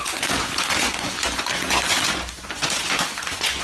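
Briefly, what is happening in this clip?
Gift-wrapping paper crinkling and tearing as a present is pulled open by hand.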